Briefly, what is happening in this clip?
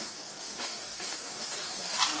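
Steady high outdoor hiss.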